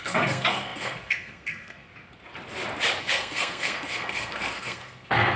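Irregular taps and scrapes from hand work pressing window tint film onto wet glass from a metal scaffold, with one sharp knock near the end.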